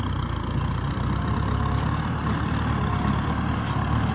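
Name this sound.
tractor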